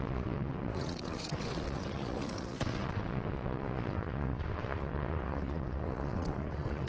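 Loud, continuous rumbling noise with a heavy low end, explosion-like, starting abruptly and jumping louder about two and a half seconds in.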